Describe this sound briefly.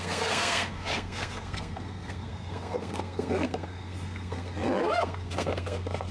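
Nylon pannier of a Topeak MTX Trunkbag DXP being packed with books and closed: fabric rustling and scraping, with a few short zipper-like rasps.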